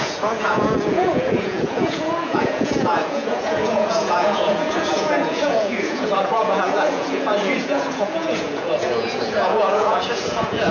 Frederick Gardens, Brighton, UK - Coffee